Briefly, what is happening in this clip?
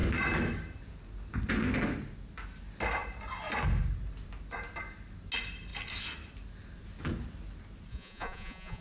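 Weight plates being slid onto and off the ends of a barbell.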